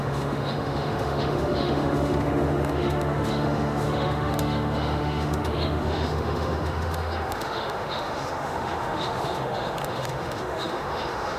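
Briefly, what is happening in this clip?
Dense, rapid crisp clicks of squirrels cracking sunflower seed shells, over a low steady hum that shifts in pitch a few times.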